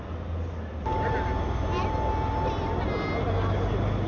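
Outdoor street ambience: a steady low rumble with faint background voices, and a thin steady tone lasting about two seconds from about a second in.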